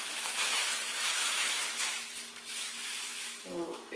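Disposable plastic gloves rustling and crinkling against the hair as hair dye is squeezed from an applicator bottle and worked into locs, a steady rustle.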